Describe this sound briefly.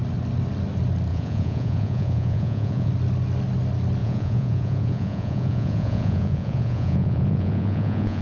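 Supercharged engine of a Chevrolet two-wheel-drive pulling truck idling steadily after its pull.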